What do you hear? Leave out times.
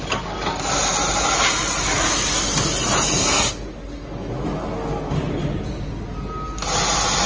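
CNC vertical V-groover making two cutting passes along a steel sheet.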